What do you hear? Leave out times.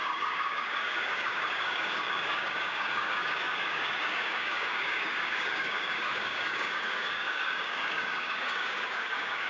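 Model railway trains running along the layout's track, a locomotive and its coaches passing close by: a steady whirring of small electric motors and wheels on the rails.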